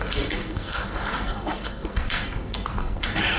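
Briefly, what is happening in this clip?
People eating curried mutton and pork with rice by hand: wet chewing and lip-smacking with many short clicks and scrapes of fingers on the plates.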